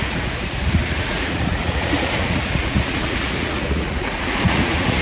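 Small waves washing onto a sandy beach, with wind buffeting the microphone in uneven low gusts.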